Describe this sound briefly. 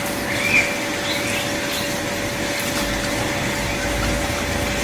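A few short, scattered bird chirps over a steady outdoor background hiss.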